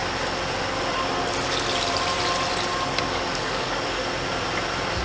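A wooden spatula stirring watery chicken and potato curry in a pot, the liquid sloshing, with a few light knocks against the pot, over a steady hiss. The sloshing is strongest around the middle.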